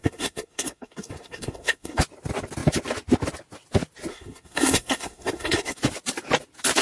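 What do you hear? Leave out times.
Cardboard boxes being handled and stacked.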